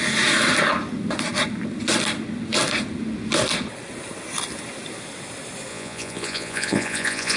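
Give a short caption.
A chef's knife cutting through rhubarb stalks on a plastic cutting board.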